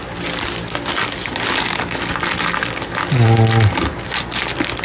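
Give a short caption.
Clear plastic film wrapping crinkling and crackling as it is handled around a bundle of tubes, in quick irregular crackles.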